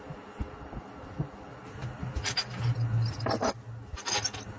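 Steel Forstner bits being set down on a wooden workbench, clinking against one another and the wood in a few short metallic rattles in the second half.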